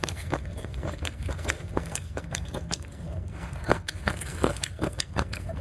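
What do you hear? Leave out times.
Close-up mouth sounds of biting and chewing pan-fried pork large intestine: a dense, irregular run of short clicks and smacks.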